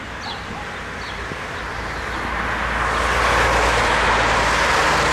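A car driving by close on the road, its engine and road noise growing louder to a peak about three and a half to four and a half seconds in, with a few faint bird chirps near the start.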